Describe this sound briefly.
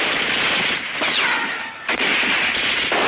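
Machine-gun fire in long continuous bursts.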